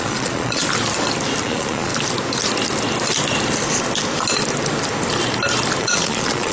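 A spoon stirring fish pieces through a thick, wet spice marinade in a glass bowl: wet squelching with many light clicks of the spoon against the glass.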